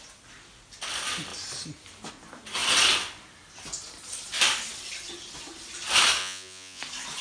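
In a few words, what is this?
walking frame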